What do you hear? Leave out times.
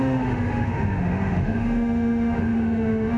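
Ford Escort race car's engine heard from inside the cabin under hard acceleration, its pitch climbing through each gear and dropping sharply at each gear change, several times. A few times the note dips steeply and swings back up.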